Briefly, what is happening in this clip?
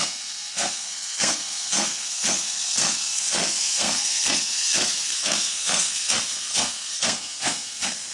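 SR Battle of Britain class 4-6-2 no. 34067 Tangmere, a three-cylinder Bulleid steam locomotive, working a train past with a steady hiss of steam.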